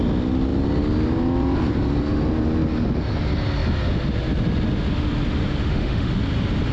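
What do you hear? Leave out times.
BMW R 1250 GS boxer-twin engine under way, its pitch rising and falling again and again as it accelerates and eases off, over heavy wind and road rumble.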